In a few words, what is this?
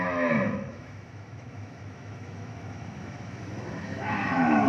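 cow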